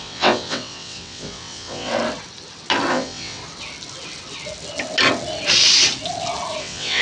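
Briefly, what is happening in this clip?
Rice boiling and bubbling in a small saucepan on a gas stove, a low steady hiss.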